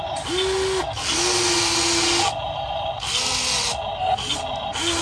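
Small electric motors of a toy remote-control excavator whining as the boom and bucket move, in several short runs that start and stop.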